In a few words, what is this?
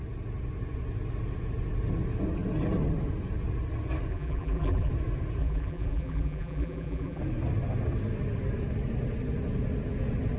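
engine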